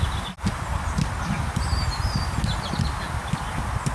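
Footballs being struck in a close passing drill on grass: faint, irregular dull thuds a few times a second, with faint short high chirps in the background.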